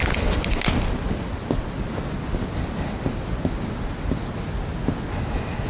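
A single sharp click about half a second in, like a marker cap being pulled off, then faint dry-erase marker strokes on a whiteboard near the end.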